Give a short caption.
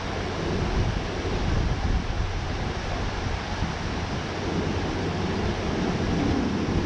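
Steady rush of water pouring through a dam spillway, with wind buffeting the microphone in low rumbles that swell and ease.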